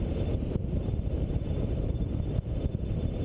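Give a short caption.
Airflow rushing over the microphone of a glider-mounted camera during a hang-glider flight, a loud steady rush.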